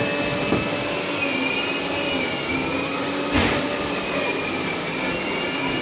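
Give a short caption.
Steady whirring drone of an electric motor, its several tones wavering slightly together.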